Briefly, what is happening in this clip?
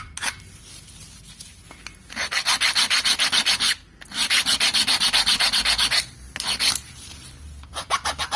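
Small hand file scraping back and forth along the edges of a new brake pad's steel backing plate, filing off paint so the edges sit smooth. It comes in runs of quick strokes broken by short pauses.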